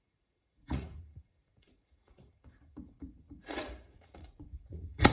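Heavy steel gear of a Volvo TGB portal axle being set by hand onto its splined shaft in the hub housing: scattered metal clunks and scrapes, a dull thump about a second in, and a sharp metallic knock about a second before the end, the loudest sound.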